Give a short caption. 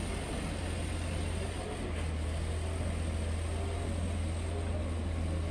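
Caterpillar D7G bulldozer's six-cylinder diesel engine running under load, a steady heavy drone, as the crawler moves through mud.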